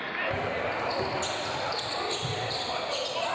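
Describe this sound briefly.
Live sound of a basketball game in a large gym: a basketball bouncing on the hardwood court, with players' and spectators' voices echoing through the hall.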